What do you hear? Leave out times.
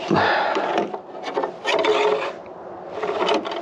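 Steel rebar being bent into stirrups on a homemade bearing-pivot bending jig: three stretches of metal scraping and rubbing, with several sharp clicks and knocks of the bar against the jig.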